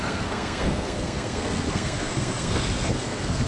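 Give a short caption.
Stormforce 10 water-ride boat being carried up the lift hill: a steady mechanical clattering and rumble from the lift, with wind buffeting the microphone.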